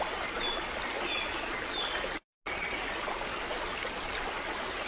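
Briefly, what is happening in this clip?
Steady rush of a flowing stream with high chirping calls over it, from a looped nature-ambience track.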